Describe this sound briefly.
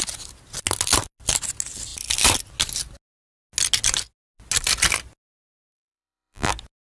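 A shiny disc being broken up and crumpled by hand: a series of separate sharp cracks and crinkling, tearing crackles, with short pauses between them.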